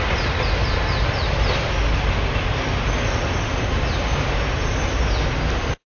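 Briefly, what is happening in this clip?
Steady low rumble from a freight train of open wagons.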